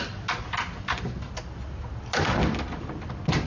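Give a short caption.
A flat's front door being opened and shut.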